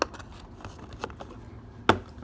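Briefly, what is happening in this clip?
Unboxing a die-cast toy truck by hand: a cardboard box and its plastic wrapper being opened and handled. Scattered sharp clicks and taps, with several stretches of crinkling plastic.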